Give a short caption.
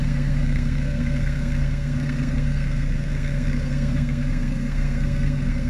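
RANS S7 Courier floatplane's engine running at low power as it taxis on the water after landing, a steady engine note with the slow-turning propeller.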